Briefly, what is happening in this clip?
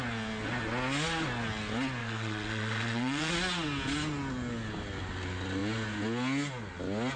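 A KTM 150 XC-W's single-cylinder two-stroke engine being ridden on a dirt trail, revving up and dropping back over and over as the throttle is opened and closed.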